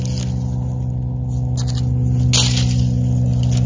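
A few brief crackles and scrapes of digging at a wild plant's root, the clearest about two and a half seconds in, over a steady low hum.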